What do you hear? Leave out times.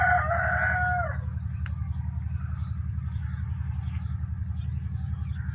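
A rooster crowing.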